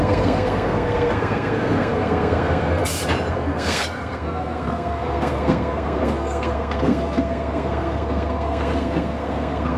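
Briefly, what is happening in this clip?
Freight train moving slowly under a diesel locomotive, with its engine running steadily and wheel flanges squealing thinly on the track.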